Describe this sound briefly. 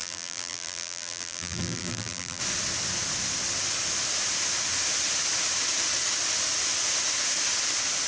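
Steady hiss of rain and strong wind from a thunderstorm's gust front.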